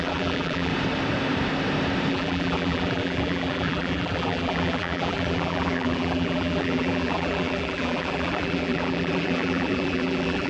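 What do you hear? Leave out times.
Triumph motorcycle engine running at cruising speed, its pitch slowly rising and falling as the speed changes, under a steady rush of wind noise.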